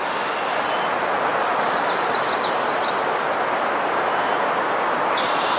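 Outdoor forest ambience: a steady rushing noise with scattered short, high bird chirps and calls above it.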